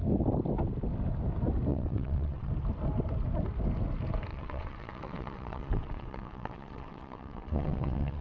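Wind buffeting the microphone: a heavy, unsteady low rumble that eases for a couple of seconds past the middle, then picks up again.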